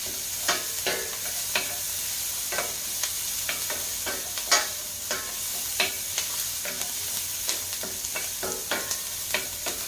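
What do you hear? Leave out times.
Chopped onion and garlic sizzling in oil in a stainless steel frying pan, stirred with a wooden spoon that knocks and scrapes against the pan. The sizzle is steady.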